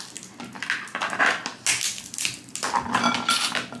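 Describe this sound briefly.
Snow crab legs being snapped and cracked apart by hand: a run of sharp shell cracks and clicks.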